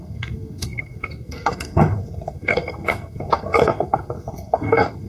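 Hands handling alarm wiring and small plastic parts on a motorcycle's open frame: irregular clicks, taps and rustles.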